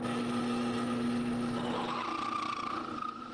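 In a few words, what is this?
hole saw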